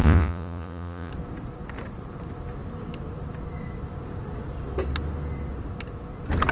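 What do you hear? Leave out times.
Jeep Wrangler crawling slowly over trail rocks: a low engine rumble with scattered clicks and rattles.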